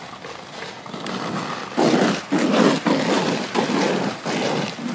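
Scraping, crunching strokes on an ice-covered street, a run of them about two a second starting about two seconds in, quieter toward the end.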